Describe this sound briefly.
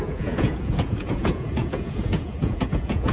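Wooden passenger coaches rolling slowly past close by: steel wheels clacking over the rail joints with a steady low rumble from the trucks.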